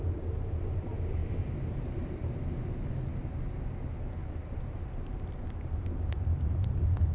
南田二號橋, Nantian, Daren Township - Stone area
On the coast, Stone area, Place the contact microphone in the stone crevice
Zoom H6+ contact mic
Taitung County, Taiwan, 23 April 2018